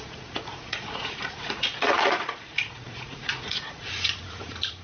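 Close-miked eating sounds from a mukbang: chewing and wet mouth clicks, with light clicks and rustles as fast food is handled on a tray, and a louder burst about two seconds in.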